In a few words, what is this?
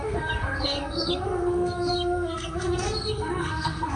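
birds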